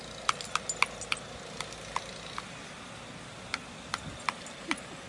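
Irregular light metallic ticks, a few a second, from a metal kinetic wind spinner turning on its pole, over a steady background hiss.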